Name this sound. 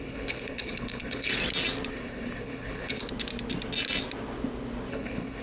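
clicking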